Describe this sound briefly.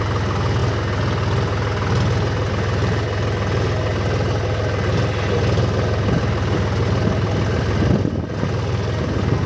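HMT 5022 tractor's diesel engine running steadily under way, heard from the driver's seat with a strong low hum.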